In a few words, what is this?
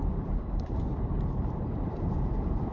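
vehicle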